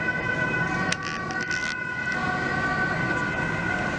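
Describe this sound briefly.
Dutch ambulance two-tone siren sounding continuously as the ambulance approaches and passes close by, its alternating high-low notes steady over a constant high tone.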